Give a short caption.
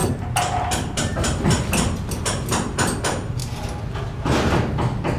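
Hammering on a building site.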